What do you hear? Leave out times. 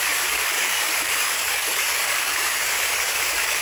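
Park fountain's water jet splashing down onto its basin.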